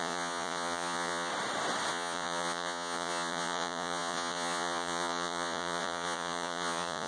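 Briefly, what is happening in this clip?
River at flood stage: fast, swollen whitewater rapids rushing in a loud, steady, unbroken noise.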